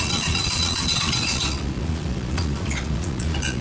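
Wire whisk beating a thin liquid marinade in a ceramic bowl, its wires clicking rapidly against the bowl, stopping about one and a half seconds in; a few faint taps follow.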